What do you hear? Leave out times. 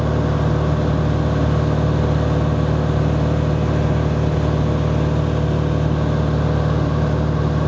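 Light propeller airplane's piston engine and propeller droning steadily in cruise flight, heard from inside the cabin.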